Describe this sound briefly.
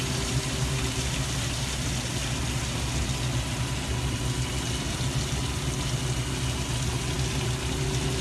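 Riding inside an ELF velomobile on a wet road in the rain.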